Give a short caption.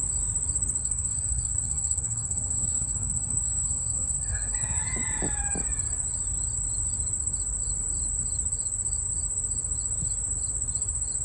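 Outdoor insect chorus.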